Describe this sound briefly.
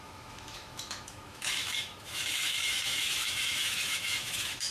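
ALISKID stainless steel rotary grater cranked by hand.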